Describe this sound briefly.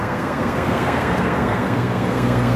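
Road traffic noise: a steady rush of passing vehicles.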